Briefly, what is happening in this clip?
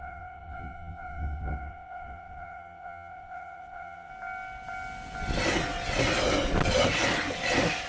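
Japanese level-crossing alarm bell ringing steadily.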